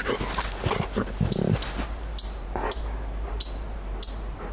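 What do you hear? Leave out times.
A dog rustling and rolling about in grass.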